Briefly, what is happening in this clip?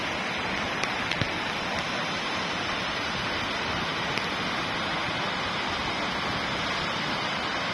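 Whangarei Falls' water rushing steadily: a continuous, even hiss of falling and running water, with a few brief clicks.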